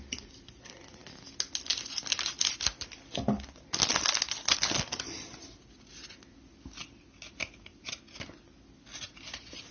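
Hockey card pack wrapper being opened: two spells of crinkling and tearing in the first half, then faint scattered clicks and rustles as the cards are handled.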